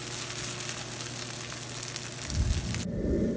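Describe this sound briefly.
Fried rice sizzling in a nonstick skillet while a metal spoon stirs it, scraping and clicking against the pan.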